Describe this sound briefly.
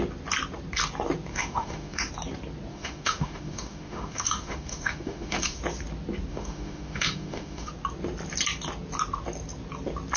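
A person chewing pieces of sundae (Korean blood sausage) close to the microphone: irregular wet mouth clicks and smacks, several in a row with short pauses between them, the sausage chewy in texture.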